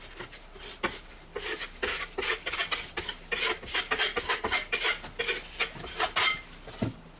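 Steel trowel scraping as it spreads and smooths paste over a rubber sealing collar on a wall, bedding the collar into the waterproofing. It goes as a run of short scraping strokes, about three a second.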